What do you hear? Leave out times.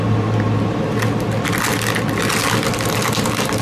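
Small plastic bags of diamond-painting drills crinkling and crackling irregularly as they are handled and sorted, over a steady low hum.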